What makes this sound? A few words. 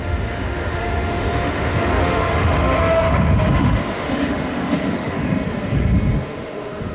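freight train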